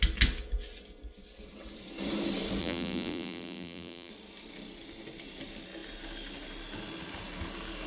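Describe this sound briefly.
A few sharp clicks and knocks.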